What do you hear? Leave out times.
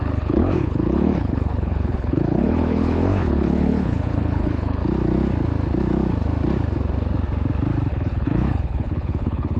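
An off-road vehicle's engine running continuously under changing throttle, its pitch rising and falling, with rattling and scraping from the vehicle over rough ground.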